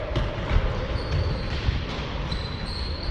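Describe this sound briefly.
Footballs being kicked and bouncing on a sports hall floor, each thud echoing around the large hall.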